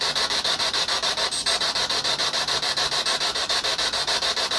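Handheld spirit box (ghost box) sweeping through radio stations: a steady hiss of static chopped into rapid, even pulses.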